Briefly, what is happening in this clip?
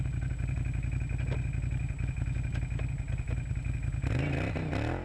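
Can-Am Renegade 800 XXC quad's V-twin engine revving up and down repeatedly under load in deep snow, holding high steady revs in between.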